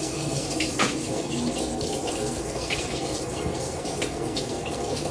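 Maytag Commercial Technology top-load washer filling its tub with water during the factory calibration cycle: a steady rush of water pouring in, with a few brief splashes.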